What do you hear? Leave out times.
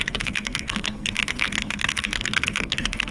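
Fast, continuous typing on a Bakeneko mechanical keyboard with lubed Hyperglide Black linear switches on an FR4 plate and CRP keycaps: a dense stream of keystrokes.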